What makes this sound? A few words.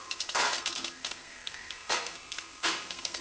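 keyboard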